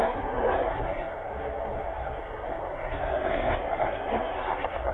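Shallow sea water sloshing and splashing around a person wading, with a low wind rumble on the microphone. A quick run of small splashes or clicks comes near the end.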